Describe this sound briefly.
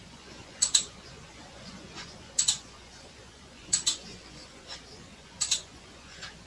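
Computer mouse clicks.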